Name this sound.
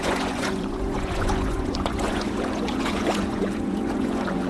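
boat wake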